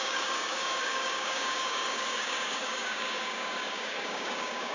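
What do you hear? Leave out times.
Passenger train running past on the rails, its coaches rolling by in a continuous rumble with a few steady high tones from the wheels.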